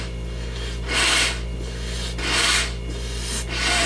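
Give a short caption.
A person blowing up an inflatable vinyl cooler by mouth.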